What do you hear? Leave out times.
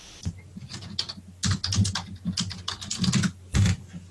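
Typing on a computer keyboard: several quick runs of keystrokes entering a search.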